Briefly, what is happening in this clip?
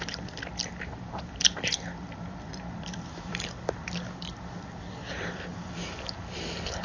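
Close-up mouth sounds of a person chewing sushi.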